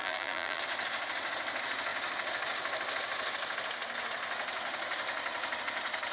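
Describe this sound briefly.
A tractor-mounted reaper at work: a tractor engine running with a fast, steady mechanical clatter.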